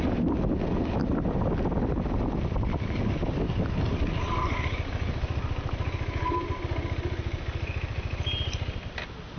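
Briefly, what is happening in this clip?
Single-cylinder engine of a KTM 390 Adventure motorcycle running under way, with road and wind noise, heard from the rider's helmet camera.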